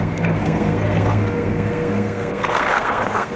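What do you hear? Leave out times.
Chairlift top-station machinery running: a steady mechanical hum with several fixed tones that grows louder as the chair passes under the station and its bull wheel.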